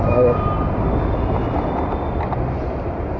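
Motorcycle engine running at low speed with street noise as the bike rolls slowly and comes to a stop.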